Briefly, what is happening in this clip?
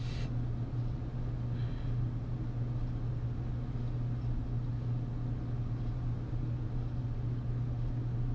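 Steady low hum inside the carriage of a stationary electric express train, from its onboard equipment running while it waits.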